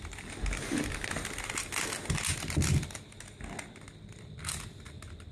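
Plastic Rubik's cube being turned by hand, an irregular run of clicks and clacks from its layers turning, with a louder knock about two and a half seconds in.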